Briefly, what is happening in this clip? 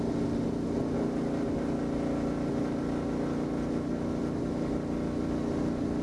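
Stock car's V8 engine running hard at speed, heard from inside the cockpit.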